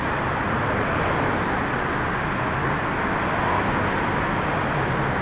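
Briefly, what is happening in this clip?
Twin-jet narrow-body airliner landing in a gale: a steady rush of jet engine noise and strong wind.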